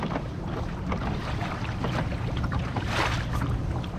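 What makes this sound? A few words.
wind and water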